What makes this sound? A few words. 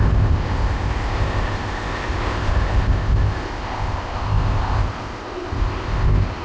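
wind noise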